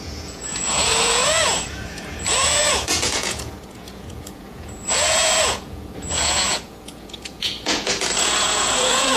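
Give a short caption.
Cordless drill/driver run in several short bursts, its motor whining up in pitch and winding back down each time, as it drives a large screw into old stripped plastic hinge dowels to pull them out of a cabinet door. A few sharp clicks and knocks fall between the bursts.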